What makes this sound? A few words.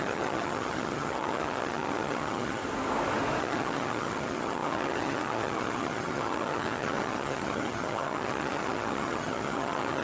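rowing machine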